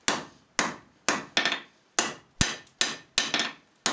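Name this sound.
hammer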